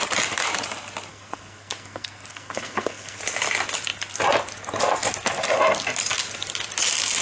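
Clear plastic wrapping film crinkling and rustling in irregular bursts as it is handled around an aquarium lid and its LED light tube.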